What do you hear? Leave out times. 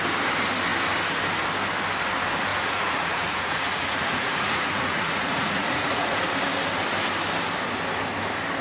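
Several OO gauge model trains running at once on a layout: a steady rushing of wheels on the track and whirring of their electric motors, with a faint high whine held throughout.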